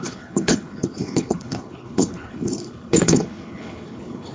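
Steel pliers clicking and clinking against a padlock as they work at it, a series of irregular sharp metallic taps with a loud double click about three seconds in.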